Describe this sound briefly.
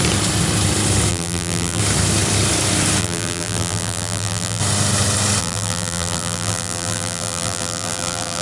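Small petrol engine of a walk-behind rotary lawn mower running steadily with no one at the handle. Its level swells and fades gently as it moves nearer and farther while circling on its tether.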